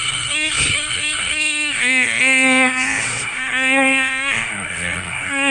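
A flying insect's wings buzzing close to the microphone: a loud, pitched drone that wavers up and down in pitch and cuts off suddenly near the end.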